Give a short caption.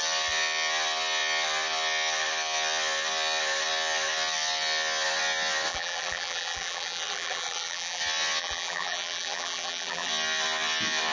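Wahl professional electric pet clippers buzzing steadily as they shave through a Persian cat's long, thick coat.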